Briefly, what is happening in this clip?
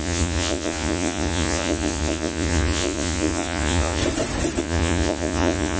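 Freight train wagons rolling past at close range: a steady, loud rumble of steel wheels on rail with clickety-clack over the rail joints.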